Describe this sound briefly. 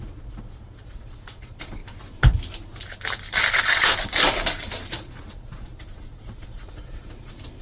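Trading cards being handled at a table.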